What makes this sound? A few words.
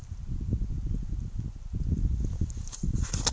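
wind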